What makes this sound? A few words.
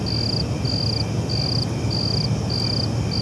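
cricket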